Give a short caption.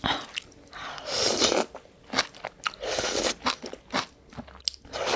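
Close-miked eating of mala tang.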